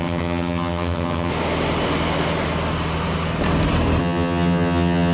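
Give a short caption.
Light aircraft's piston engine and propeller droning steadily, heard in the cabin with the door ajar in flight.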